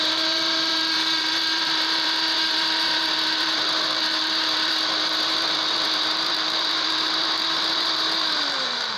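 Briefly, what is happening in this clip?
Electric blender's motor running at full speed, grinding dry granulated sugar into powder, with a steady whine over a hiss.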